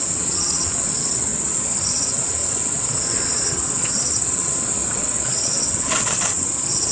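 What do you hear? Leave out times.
Insect chorus: a steady high-pitched drone.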